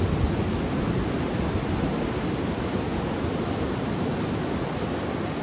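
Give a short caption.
Ocean surf breaking on a sandy beach.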